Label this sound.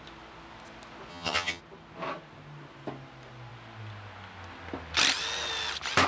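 impact driver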